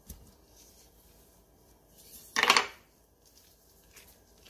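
Hands tearing and handling soft bread dough on a wooden table: a soft knock just after the start, then a short, loud scrape about halfway through as the dough is torn or pushed across the board.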